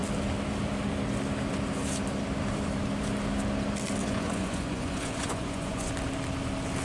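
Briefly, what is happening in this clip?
A steady mechanical hum over a background of noise, with a few short, light clicks.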